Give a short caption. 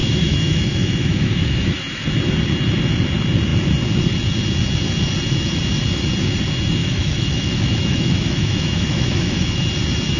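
Jet car's jet engine running on afterburner, a steady high whine over a heavy low rumble.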